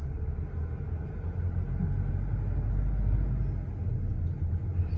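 Car driving slowly in traffic: a steady low rumble of engine and road.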